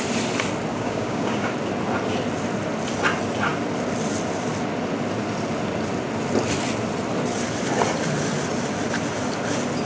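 Close-up eating sounds: biting and chewing food, with a few short crinkles and clicks from the plastic bag wrapped around the food, over a steady background noise.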